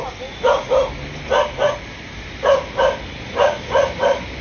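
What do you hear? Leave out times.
A dog barking repeatedly in quick runs of short barks.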